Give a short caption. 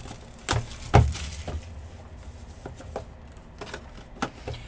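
Sports trading cards handled on a table: irregular light clicks and taps as cards are flipped and set down.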